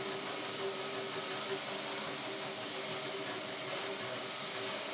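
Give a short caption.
Homemade 40 W CO2 laser cutter running a job: a steady rushing of air from its fans and air assist, with a few constant whining tones over it.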